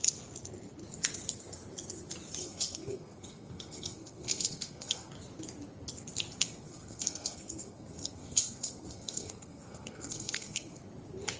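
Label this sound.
clicks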